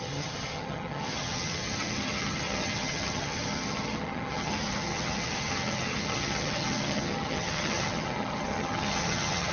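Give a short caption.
Floor sanding machine running steadily as it sands a wooden Versailles parquet floor.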